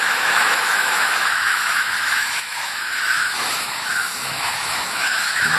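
Water spraying steadily from a hose watering wand onto plastic seedling trays.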